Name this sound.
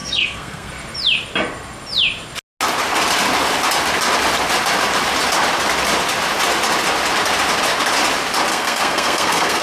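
bird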